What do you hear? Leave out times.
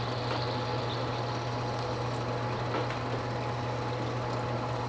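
Tapioca dough patties (cireng) deep-frying in hot oil in a wok: a steady sizzle over a constant low hum.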